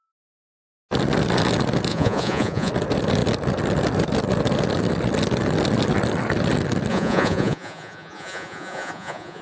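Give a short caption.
Skateboard wheels rolling over rough concrete, with occasional sharp clacks of the board.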